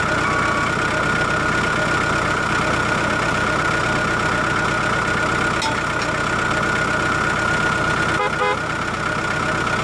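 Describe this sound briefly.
Steady vehicle engine idling.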